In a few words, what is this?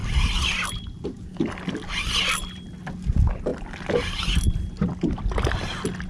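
boat hull water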